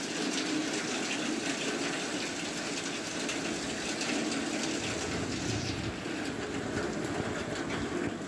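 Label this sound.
rain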